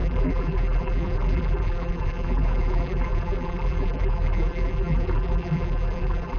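A steady low hum and even hiss of background noise, with a few faint clicks of the plastic drill housing and wires being handled.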